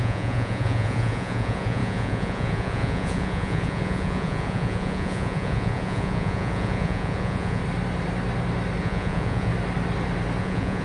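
Steady low hum of a cargo ship's engine and machinery, with the ship under way at slow speed on its own engine.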